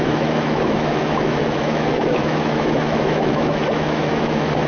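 Water bubbling and trickling in an aquarium tank, a steady run of small irregular gurgles over a constant low hum.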